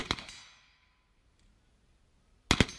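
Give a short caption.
Carbine shots fired singly at an unhurried, uneven pace, about six or seven in all.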